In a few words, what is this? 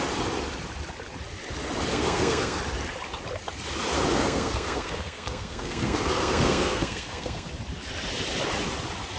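ocean waves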